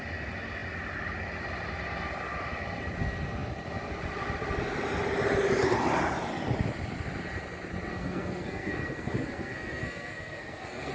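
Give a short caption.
Airbus A320 jet engines running as the airliner taxis, a steady whine over a low rumble.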